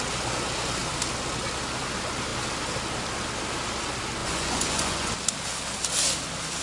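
Rubber wader boots splashing through a shallow stream over the steady hum of an electrofishing generator. Near the end the hum drops away and a few sharp clicks and a brief rustle come through.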